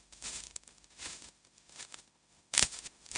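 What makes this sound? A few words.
footsteps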